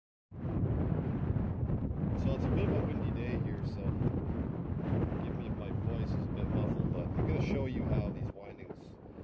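Wind buffeting the microphone outdoors: a loud rumbling roar that eases near the end.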